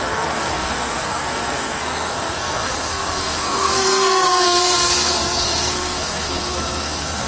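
Small electric RC plane's propeller and motor hum swelling and fading as it flies past, loudest about four and a half seconds in, the pitch dropping slightly as it goes by, over a steady background hiss.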